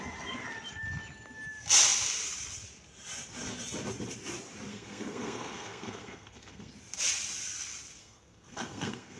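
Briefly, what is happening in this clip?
Wheat grain pouring from a shaken winnowing tray onto a cloth, a hissing, rattling rush that comes and goes as the grain is cleaned by winnowing.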